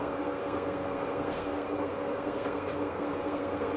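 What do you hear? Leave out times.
Inside a city bus under way: a steady hum from the drive and road noise through the cabin, with occasional light clicks and rattles.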